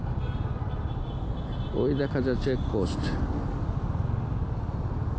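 A vehicle horn toots briefly at the start, over the steady low rumble of wind and road noise from a motorcycle ride in traffic.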